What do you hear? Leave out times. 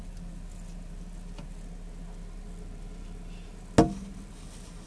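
A steady low hum throughout.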